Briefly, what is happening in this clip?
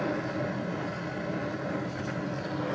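Handheld gas-cartridge blowtorch burning with a steady hissing flame, heating the aluminium crankcase of a two-stroke moped engine to fit a bearing.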